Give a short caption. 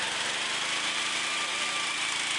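Small gasoline engine on portable firefighting equipment running steadily.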